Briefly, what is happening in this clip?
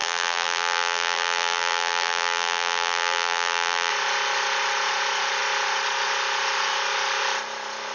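Champion 3550-watt portable generator's 224cc single-cylinder engine running steadily on its first start after a carburetor replacement.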